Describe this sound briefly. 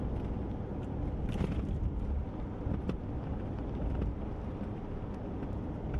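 Old Chevy driving on a smooth paved road, heard from inside the cab: a steady low rumble of engine and tyres.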